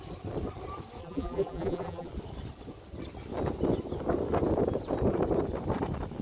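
Wind buffeting the microphone: an uneven low rumble that swells in a gust around the middle.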